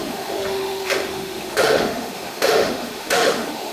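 Sharp metal-on-metal hammer taps on a tool held against a Toyota Corolla's steel door sill, five strikes spaced roughly a second apart, one of them lighter, each with a short ring.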